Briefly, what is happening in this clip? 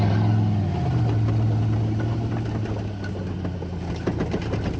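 Truck engine, heard from inside the cab as the truck drives slowly over a rough woodland dirt track.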